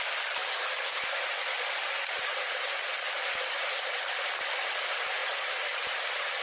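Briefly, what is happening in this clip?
Steady rain falling in a forest.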